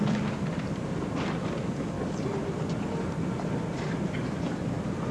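Steady rumbling hubbub of a railway station concourse, with a few faint clicks and clatter.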